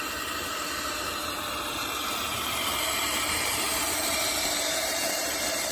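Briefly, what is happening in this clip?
JCUT CNC router's spindle running at steady high speed while a tapered engraving bit carves a relief into MDF: a steady whine over cutting noise.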